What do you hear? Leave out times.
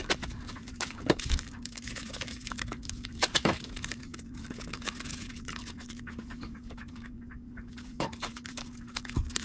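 Blue painter's tape being pulled off the roll in repeated strips, torn and pressed down by hand, with scattered small clicks between the pulls.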